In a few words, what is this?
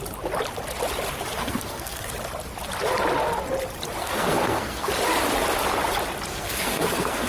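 lake waves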